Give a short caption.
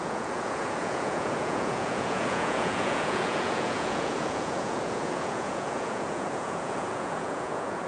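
Ocean surf breaking on the shore.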